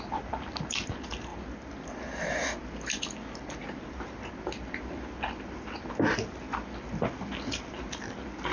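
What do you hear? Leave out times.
Close-miked mukbang eating sounds: two people chewing and biting mouthfuls of rice and egg-and-potato curry eaten by hand, with scattered short mouth clicks and smacks.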